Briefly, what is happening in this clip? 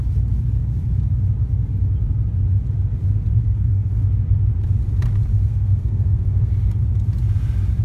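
A car driving along.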